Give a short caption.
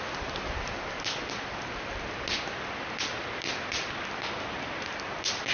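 Wood campfire in a stone fire ring crackling.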